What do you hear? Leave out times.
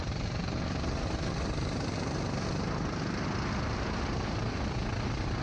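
Sodi race kart's engine running hard at racing speed, heard from onboard with heavy wind rush on the microphone, loud and continuous.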